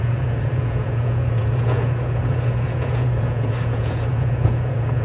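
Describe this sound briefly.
Dishes and kitchen utensils clinking and knocking now and then.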